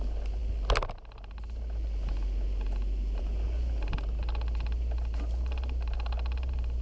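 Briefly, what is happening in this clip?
Off-road SUV driving over a rough dirt track, heard from a camera mounted beside a front tyre: a steady low rumble of engine, tyres and suspension.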